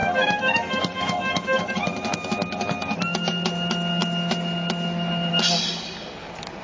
Street band, los monkys, playing on the Maggiore square in Bologna
Bologna, Italy, 15 October 2007